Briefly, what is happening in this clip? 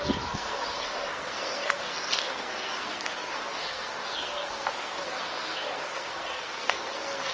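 Outdoor ambience of birds calling: many short, high chirps over a low, repeated cooing call.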